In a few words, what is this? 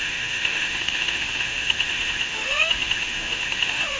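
puppy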